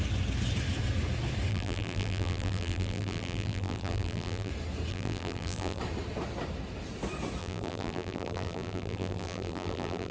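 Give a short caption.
Amtrak passenger train led by a GE P42DC diesel locomotive approaching and passing close: a low diesel rumble that builds.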